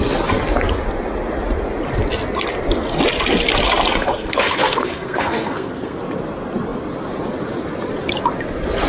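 A hooked trout splashing at the surface in several quick bursts as it is played in on a fly line, over the steady rush of river water. A few more splashes follow near the end as the fish is netted.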